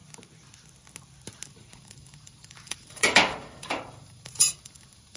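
Thin sticks burning in a small wood-fired stove, crackling with scattered small pops and a few louder snaps about three to four seconds in.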